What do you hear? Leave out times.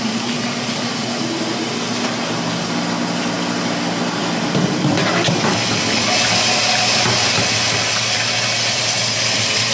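Raw octopus being squished and rubbed in a steel bowl.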